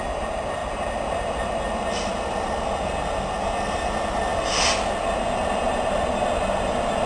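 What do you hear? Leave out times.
Euro Cargo Rail Class 66 diesel locomotive (two-stroke EMD V12) running light past at moderate speed: a steady rumble that swells as it goes by and eases as it draws away.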